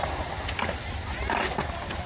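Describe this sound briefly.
Skateboard wheels rolling on a skatepark ramp, a low rumble, broken by a few sharp clacks of the board.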